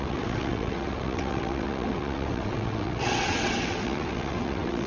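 Hanshin Electric Railway train at the station platform with a steady low rumble and hum, and a short hiss a little past halfway through.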